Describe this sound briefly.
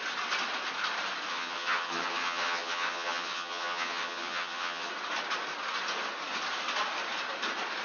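Steady rain falling: an even wash of noise with a dense patter of small, sharp drop ticks.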